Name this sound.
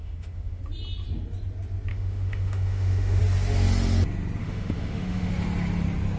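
vehicle engine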